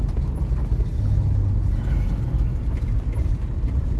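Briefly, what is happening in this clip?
Steady engine and road rumble heard from inside a truck cab while driving, with a faint whine that drifts slowly in pitch.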